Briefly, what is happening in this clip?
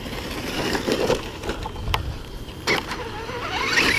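Radio-controlled rock crawler's Tekin brushless electric motor and drivetrain whining in several bursts, the whine rising and falling with the throttle as the truck is driven over grass.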